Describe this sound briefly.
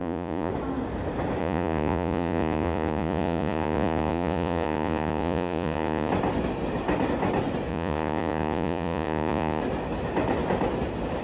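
JR Freight M250 series Super Rail Cargo electric container train passing at speed.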